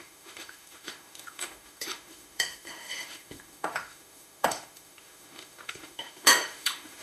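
Knife and fork clinking and scraping against ceramic plates in irregular sharp clinks, the loudest near the end, with some chewing in between.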